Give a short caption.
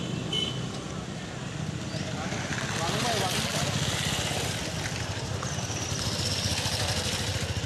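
Motorcycle engines running steadily on the road, with people talking nearby.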